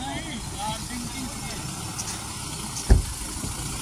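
A motor vehicle engine idling steadily under faint, indistinct voices of people talking, with a single sharp thump a little after two and a half seconds in.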